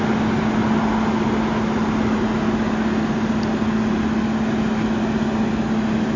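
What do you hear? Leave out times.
Steady hum of an idling vehicle: a constant low drone over an even hiss, unchanging throughout.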